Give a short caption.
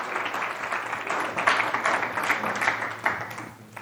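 Congregation applauding faintly.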